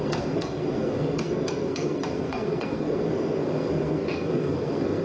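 Light hammer taps on hot steel cable over an anvil, setting a forge weld. There are three quick taps, a short pause, six more at about three a second, then a single tap near the end. A steady rush from the forced-air gas forge burner and its blower runs underneath.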